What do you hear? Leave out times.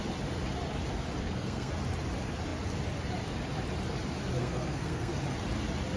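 Heavy tropical rain pouring steadily onto a wet road and pavement, a dense, unbroken hiss.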